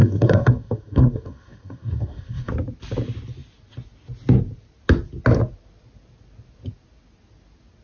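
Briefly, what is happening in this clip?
Bars of Palmolive soap knocking and clunking against one another as hands handle and shift a heap of them.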